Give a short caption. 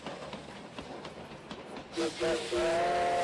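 Steam locomotive running with a steady clatter of scattered clicks.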